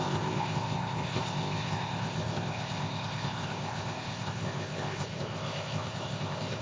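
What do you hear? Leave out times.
Radical SR8LM race car's V8, built from two Suzuki Hayabusa motorcycle engines, idling loud and steady while the car stands still.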